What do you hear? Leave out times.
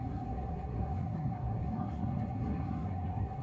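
Jet airliner cabin noise while taxiing after landing: a steady engine rumble with low droning hums and a constant whine.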